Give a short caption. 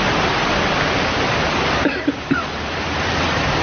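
Steady rain falling, a constant hiss of rainfall on the yard and roof.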